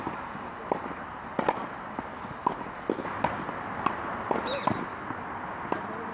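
Tennis ball struck back and forth with rackets during a volley drill: a string of sharp pops, about one to three a second, some louder than others.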